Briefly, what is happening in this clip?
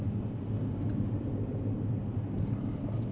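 Inside a moving car's cabin: the steady low drone of engine and tyre noise while driving at town speed.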